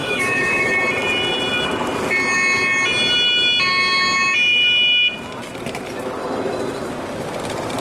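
A German two-tone emergency siren (Martinshorn) on a police van, alternating between a high and a low note about every two-thirds of a second. It breaks off abruptly about five seconds in, leaving street traffic and crowd noise.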